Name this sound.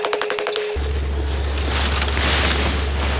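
chopper blade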